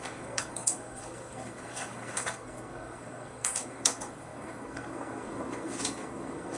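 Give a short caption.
Brown-headed parrot chewing a wooden chew stick with its beak: irregular sharp clicks and cracks, sometimes several close together.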